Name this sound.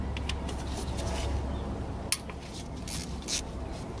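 ratchet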